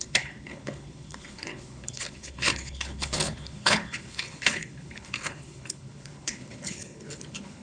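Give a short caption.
Scattered small clicks and taps of hands fitting circuit boards, a small stepper motor and a worm gear into a plastic clock housing, with quiet stretches between.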